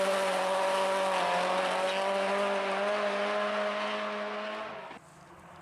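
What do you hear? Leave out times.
Renault Clio RS rally car's 2.0-litre four-cylinder engine at high revs on a gravel stage, with a hiss from the tyres on gravel.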